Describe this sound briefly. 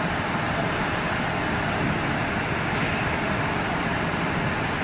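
Steady engine rumble of emergency vehicles idling at the roadside, with a faint, even ticking high above it.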